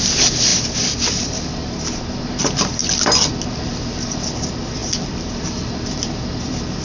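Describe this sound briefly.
Handling noise: short scratchy rustles in two bouts.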